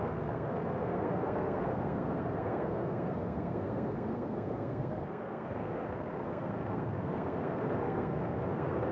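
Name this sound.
rumble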